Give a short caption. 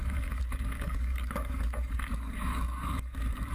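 Mountain bike descending a rough grassy track, heard through a bike-mounted action camera: continuous wind rumble on the microphone, with tyre noise and a steady run of small rattles and knocks from the bike over the bumps.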